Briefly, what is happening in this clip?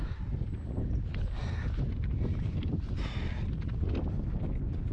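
A runner's heavy breathing while climbing a steep hill in the heat, with footsteps on the track and wind buffeting the microphone.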